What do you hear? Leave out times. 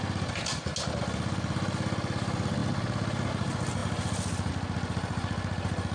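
Small Honda motorbike engine running steadily at low revs.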